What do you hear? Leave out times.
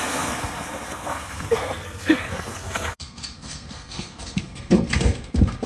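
Dogs leaping into a swimming pool with a big splash.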